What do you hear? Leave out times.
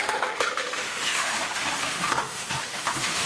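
Water running and splashing, with many small clinks and rattles throughout.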